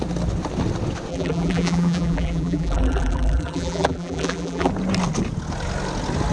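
UAZ off-road vehicle driving over a rough, muddy forest track: the engine runs with its pitch wavering up and down, and sharp knocks and rattles come from the bumps between about three and a half and five seconds in.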